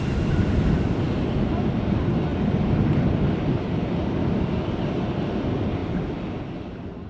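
Steady low outdoor rumble with wind buffeting the microphone beside a parked airliner, fading out at the very end.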